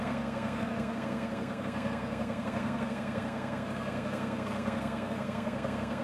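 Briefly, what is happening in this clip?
John Deere 350 crawler dozer's engine idling steadily.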